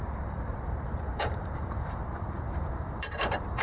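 Sharp metal clicks from a ball joint press as its screw is worked with a long bar to press out a ball joint on the front suspension. One click comes about one and a half seconds in, then a cluster of clicks near the end.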